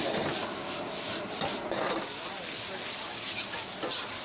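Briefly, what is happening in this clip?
Metal ladle scraping and knocking against a wok as food sizzles and fries over a gas flame.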